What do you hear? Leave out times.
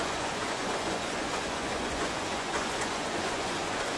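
Steady rain falling, an even hiss throughout.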